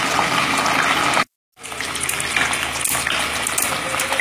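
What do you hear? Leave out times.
Thick tomato chutney boiling in a pan on a gas stove, bubbling and popping steadily as it simmers down.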